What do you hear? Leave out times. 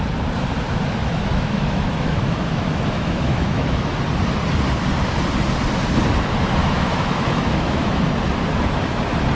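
A mountain stream's cascade rushing and tumbling over boulders: a steady, loud roar of white water.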